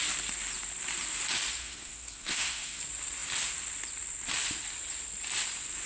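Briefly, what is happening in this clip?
Dense resam (iron fern) being trampled and pushed down.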